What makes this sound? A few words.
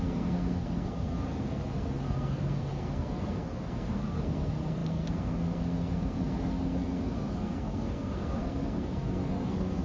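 vehicle engine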